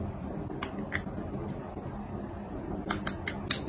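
Small makeup tools being handled close to the microphone: a few light clicks about a second in, then a quick run of about a dozen sharp clicks near the end.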